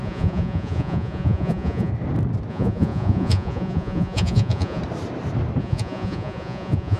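Loud, steady low rumble of wind and surf, with a few sharp clicks in the second half.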